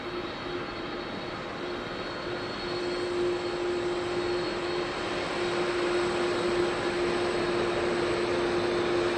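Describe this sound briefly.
Jet airliner engines running on the apron, a steady drone.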